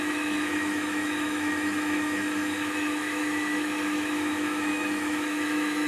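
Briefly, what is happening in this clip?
Record Power WG250 wet stone sharpening system's electric motor running with a constant, steady hum.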